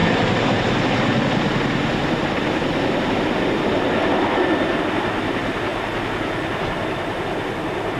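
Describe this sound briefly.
Boeing CH-47 Chinook tandem-rotor helicopter flying close by, its rotors making a fast, steady chop over the engine noise, with the sound shifting slowly as it moves.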